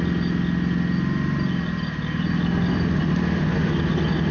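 Off-road 4x4 engine running at low revs while crawling through mud; the revs rise a little about two seconds in.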